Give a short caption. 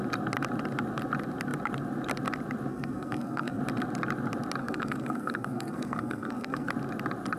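Rain heard from inside an action camera's sealed waterproof housing: a muffled steady rush with frequent sharp ticks of raindrops striking the case.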